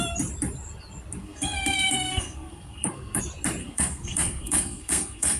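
Street cat meowing twice: the end of a meow that falls in pitch right at the start, then a second, steadier meow about two seconds in. A quick run of sharp clicks, about four a second, goes on underneath.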